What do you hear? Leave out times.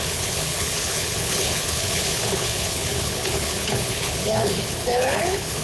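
Food sizzling and frying in a pan while a wooden spatula stirs it, with scattered clicks of the spatula against the pan.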